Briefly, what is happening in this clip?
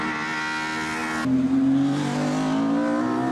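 Ford Escort Mk2 RS 2000 hillclimb race car at full throttle, its engine revving up hard and dropping in pitch at each gear change, over several passes cut one after another.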